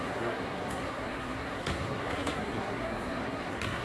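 Steady murmur of a gymnasium crowd, with a few sharp knocks scattered through.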